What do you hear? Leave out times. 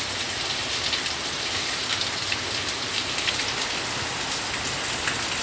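Heavy rain pouring steadily, a dense patter of drops hitting a concrete surface.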